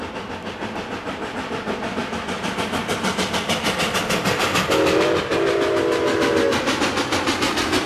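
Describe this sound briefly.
Coal-fired 4-8-4 steam locomotive No. 2101 of the Chessie Steam Special working hard.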